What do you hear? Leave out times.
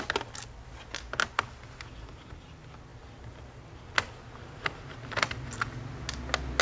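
Irregular small clicks and taps of a screwdriver and screws on a laptop's plastic bottom case as its screws are taken out and handled.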